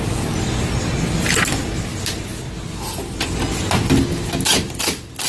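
Ratchet with a 14 mm socket clicking and metal-on-metal scraping as the rear brake caliper bolts are fastened, in scattered clicks and short rasping bursts that come thicker near the end.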